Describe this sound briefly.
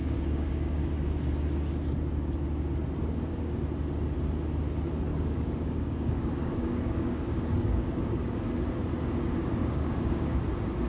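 Road and engine noise inside a moving car cruising on a highway: a steady low rumble, with a faint engine note drifting slowly up and down in pitch.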